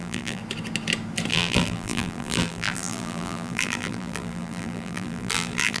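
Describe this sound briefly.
Irregular small clicks, taps and snaps of a screwdriver and the plastic and metal housing parts of a Samsung Galaxy S5 being handled and pried apart, over a steady low hum.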